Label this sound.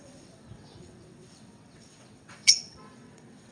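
lovebird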